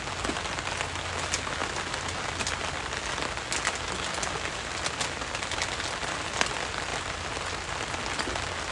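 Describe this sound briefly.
A steady, even hiss with scattered sharp ticks, a few of them louder than the rest.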